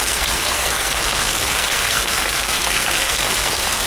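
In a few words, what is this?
rain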